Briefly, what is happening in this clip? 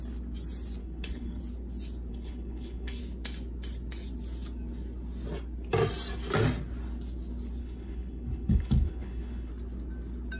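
Shredded cabbage and carrot slaw rustling as gloved hands toss it in a bowl.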